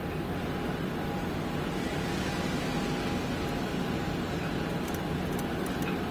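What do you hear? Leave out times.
Steady low machinery hum from a coast guard patrol vessel heaving up its anchor.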